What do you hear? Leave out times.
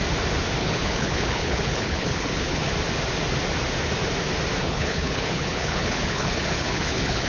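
River water pouring over a weir, a steady rushing.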